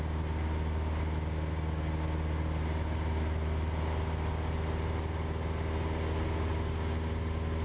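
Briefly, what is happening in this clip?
Single-engine light aircraft's engine and propeller running steadily in flight, a loud, even hum with steady low tones and wind noise, heard from inside the cabin.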